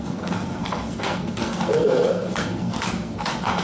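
Sheets of paper being rolled and taped into cylinders: irregular paper crinkles and light taps.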